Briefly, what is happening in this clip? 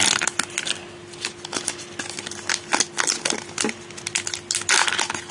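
Foil Pokémon booster pack wrapper torn open by hand.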